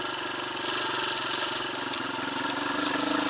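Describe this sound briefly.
Off-road motorcycle engine running steadily while riding, with a constant hiss of wind and ground noise over it.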